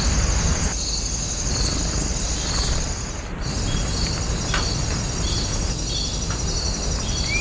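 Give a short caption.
Insects stridulating.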